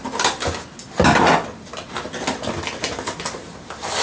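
Hands unwrapping packaging from a boxed plant: irregular rustling and clicking, with one louder rustle about a second in.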